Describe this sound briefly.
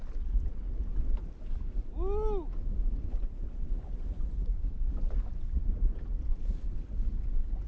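Strong wind buffeting the microphone, a loud, ragged low rumble over the hiss of a choppy lake.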